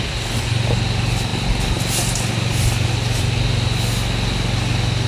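A steady low hum throughout, with faint intermittent rustling of leaves and branches as an Asian elephant feeds.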